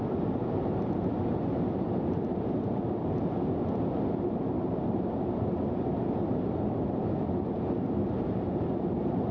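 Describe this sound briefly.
Steady road and wind noise of a Nissan Leaf electric car cruising at expressway speed, heard from inside the car.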